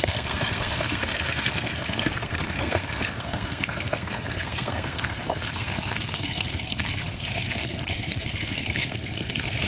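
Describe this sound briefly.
Pond water pouring steadily through a narrow mud channel into a woven basket of fish.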